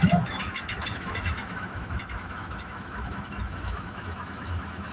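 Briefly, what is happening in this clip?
MSRTC bus heard from inside the cabin while driving: the engine runs with a steady rumble while the body and window frames rattle in clusters of sharp clicks.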